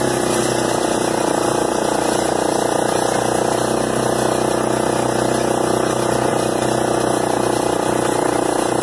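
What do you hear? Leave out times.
Arctic Cat 375 4x4 ATV's single-cylinder four-stroke engine running steadily as the quad is ridden along.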